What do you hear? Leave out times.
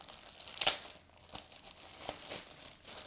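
Thin clear plastic bag crinkling and crackling in uneven handfuls as it is worked open and a folded T-shirt is pulled out of it.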